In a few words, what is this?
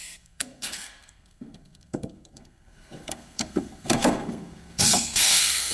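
drill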